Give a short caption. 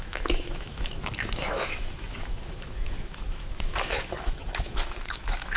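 Close-miked eating sounds: biting and chewing a Chinese blood sausage, with many wet mouth clicks and smacks in quick succession.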